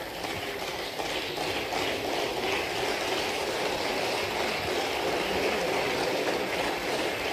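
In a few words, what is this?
applause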